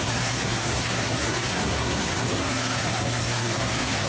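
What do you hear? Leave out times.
Imanpack Moonlight PBB horizontal flow-wrapping machine running, a loud steady noise with a low hum underneath, as it wraps stacks of plastic plates in film.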